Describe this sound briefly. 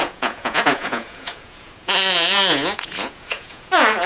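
Handheld Pooter fart-noise toy squeezed several times, giving short buzzy fart sounds.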